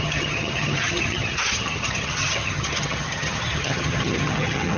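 Rural outdoor ambience with faint bird calls, under the rustle and a few sharp knocks of a handheld phone being moved close to the microphone.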